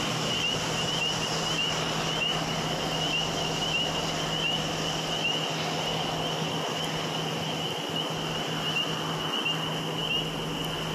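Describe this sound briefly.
Frogs calling.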